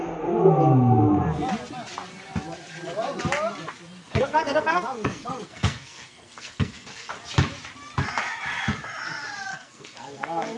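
Voices of players and spectators shouting and calling out during a pickup basketball game, over repeated sharp thuds of a basketball bouncing on a concrete court.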